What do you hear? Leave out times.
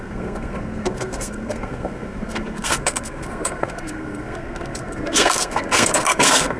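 Metal carburetor parts clinking and scraping as the carburetor is taken apart by hand and with a screwdriver. The clicks are scattered.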